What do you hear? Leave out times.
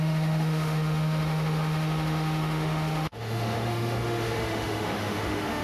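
Oil palm frond chopper machine running steadily.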